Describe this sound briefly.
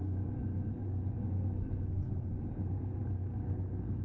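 Mercedes-Benz O530Ü Citaro city bus heard from on board, its OM906hLA six-cylinder diesel running through the ZF automatic gearbox.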